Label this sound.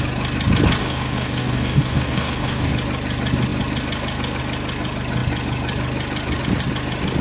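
car engine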